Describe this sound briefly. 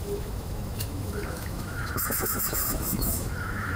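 Outdoor bird calls.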